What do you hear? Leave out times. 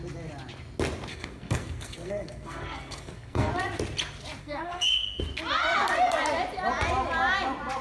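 Rally in a women's air volleyball game.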